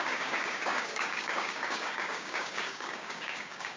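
Audience of schoolchildren applauding, many hands clapping at once, the applause thinning out and fading near the end.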